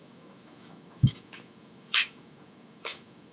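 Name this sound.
clicks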